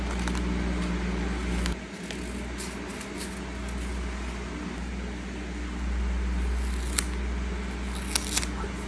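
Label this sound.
paper crafting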